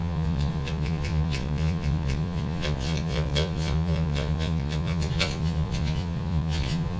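Small irregular clicks as a hex standoff is driven into a DVI connector on a steel mounting plate with a hand driver, over a steady low hum.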